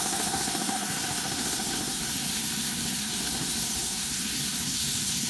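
Quincy 325 belt-driven air compressor with a 5 hp electric motor, running steadily just after being switched on: fast, even pulsing from the pump under a strong hiss, as it charges its 80-gallon tank.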